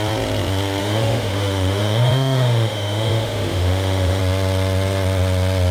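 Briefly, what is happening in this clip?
Two-stroke petrol chainsaw cutting into a large log at full throttle, its engine note sagging and recovering again and again as the chain bites into the wood.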